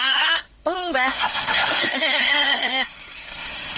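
Voices talking, several overlapping, then about three seconds in a vintage open-top car's engine starting and running.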